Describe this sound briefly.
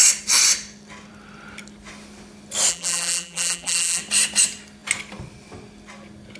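Aerosol carburettor cleaner hissing as it is squirted through a thin straw into the jets of a Kawasaki GPZ500S carburettor, flushing them out. It comes in three clusters of short, sharp squirts.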